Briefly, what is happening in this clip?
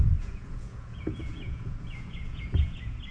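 Birds chirping in a quick run of short calls, over a steady low rumble with a few low thumps.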